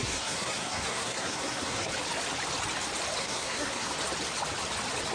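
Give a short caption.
Steady running water of a small stream, trickling evenly.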